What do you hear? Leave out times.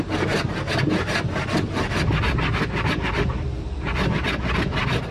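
Metal hand plane cutting shavings from a hardwood board, one quick scraping stroke after another.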